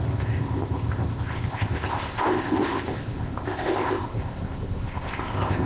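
Water sloshing and swishing as people wade through a shallow muddy pond, dragging a seine net through the water, over a steady high-pitched hum.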